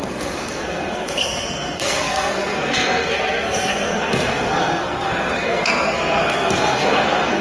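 Badminton rally in a large hall: rackets strike the shuttlecock in sharp hits every second or so, with a few short squeaks of shoes on the court floor, over a steady background of voices.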